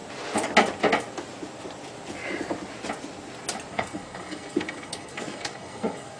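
Irregular light clicks and knocks of hands and tools working at a kitchen sink's drain pipe fittings under the sink, with a small cluster of them about half a second in.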